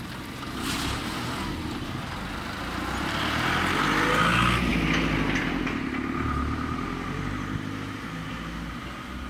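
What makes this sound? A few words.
forklift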